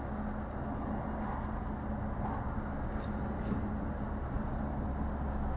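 Citroën DS being driven, its engine and road noise heard as a steady drone from inside the cabin.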